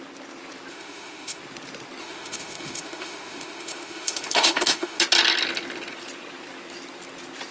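Metal tin of nigella seeds being picked up and opened: a quick run of sharp metallic clinks about four and a half seconds in, then a short rattle. Before it, faint soft taps of a silicone pastry brush dabbing egg yolk onto dough.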